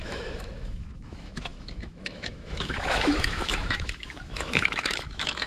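Shallow seawater splashing and trickling as hands work under a stone and lift it out of a rock pool, with short scrapes and clicks of handling against the rock.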